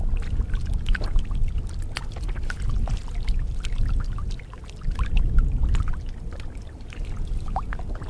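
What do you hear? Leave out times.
Fish thrashing in shallow, weedy water: a steady scatter of short wet splashes and slaps. Low rumbles come now and then.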